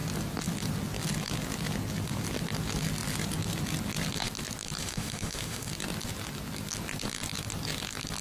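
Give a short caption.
Burning safety matches crackling, with irregular sharp pops over a steady low hum.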